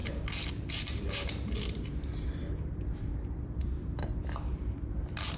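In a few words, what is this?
ratchet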